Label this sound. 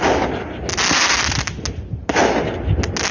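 fireworks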